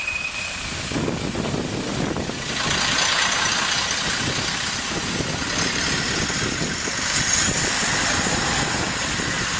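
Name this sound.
railcar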